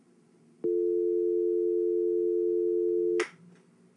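Telephone dial tone: two steady tones sounding together, starting about a second in and cut off suddenly with a click after about two and a half seconds. It is the dead line heard after the other party hangs up.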